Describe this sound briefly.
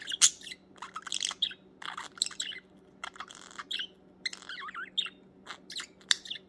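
Budgerigar warbling and chattering: a continuous, busy stream of short chirps and clicks.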